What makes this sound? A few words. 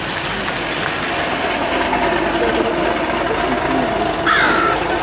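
bird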